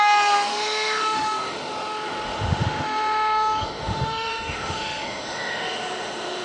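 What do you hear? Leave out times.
Ultra-micro RC flying wing's small electric motor and propeller whining in flight, high-pitched and steady. The pitch and loudness shift with the throttle.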